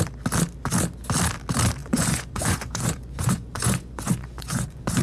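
A spoon scraping the spines off a nopal cactus pad in quick repeated strokes, about two and a half a second, each a short scrape.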